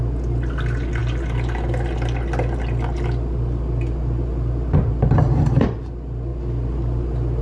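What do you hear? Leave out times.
Coffee and frothed milk poured into a porcelain cup.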